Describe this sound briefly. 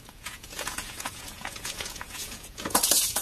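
Blocks of dyed gym chalk crushed and crumbled in the hands: an irregular run of dry crunches and crackles, with bits and powder sifting through the fingers.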